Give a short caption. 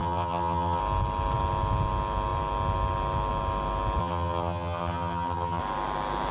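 Train wheels clicking over rail joints as a train moves through the station.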